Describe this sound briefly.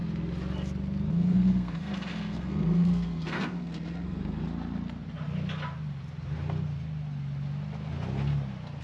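Ford Bronco engine running at low revs, its pitch rising and falling slightly as it crawls over snow-covered rocks, with a few short sharp knocks along the way.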